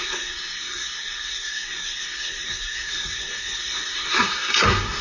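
Night insects, crickets, chirping steadily and faintly in the background. Near the end come two loud, sudden thuds, about half a second apart.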